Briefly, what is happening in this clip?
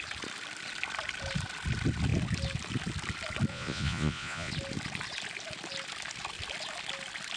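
Water trickling and pouring steadily into a garden koi pond.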